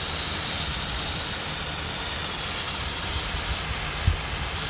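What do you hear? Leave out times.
Garden sprinkler spraying water over grass and plants: a steady hiss of spray.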